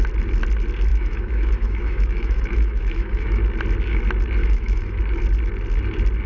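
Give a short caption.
Steady wind rumble on a bicycle-mounted camera's microphone while riding a road bike along an asphalt road.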